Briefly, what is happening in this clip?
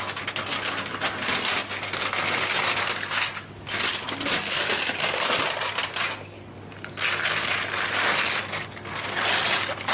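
Aluminium foil and baking paper crinkling and tearing as they are cut open with a knife and pulled back by hand.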